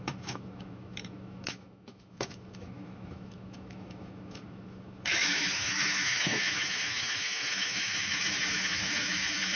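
A few light plastic clicks as the Tamiya Mini 4WD chassis is snapped together. About five seconds in, the car's electric motor and gear train start suddenly and spin with a steady high whir. The freshly brush-oiled gears run very smooth, with a little bit of catching from one gear.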